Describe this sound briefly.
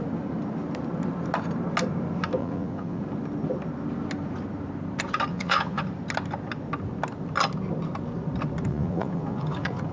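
Scattered small clicks and taps from a diecast toy front-loader garbage truck's lift arms and forks handling a toy dumpster. The clicks come irregularly.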